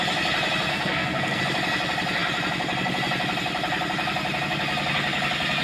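Large engine-driven circular saw ripping lengthwise through a trembesi (rain tree) log. The engine runs steadily under load while the blade cuts, with a constant grinding hiss of the blade in the wood.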